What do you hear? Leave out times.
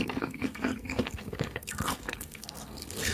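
Close-miked crunching and chewing of crisp-battered fried chicken dipped in minced-garlic sauce: many sharp crackling bites in quick, irregular succession.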